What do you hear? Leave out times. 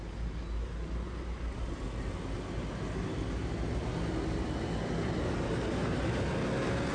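A Mercedes-Benz Citaro city bus's engine drawing near and pulling past close by.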